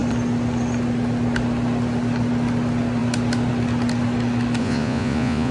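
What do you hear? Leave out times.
HO-scale model freight cars rolling along the track, their wheels giving scattered light clicks over the rail joints, over a steady low electrical hum.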